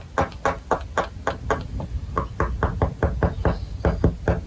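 Pen writing on a planner page laid on a hard desk board: a quick run of light taps, about four or five a second.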